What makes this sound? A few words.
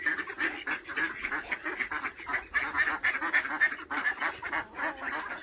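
duck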